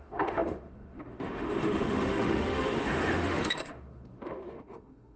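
Jet horizontal metal-cutting bandsaw running steadily, then switched off with a click a little before four seconds in and winding down.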